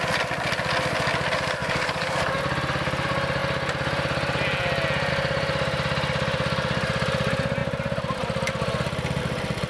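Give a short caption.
Small petrol engine of a walk-behind rice harvesting machine running steadily under load as it cuts a row of rice.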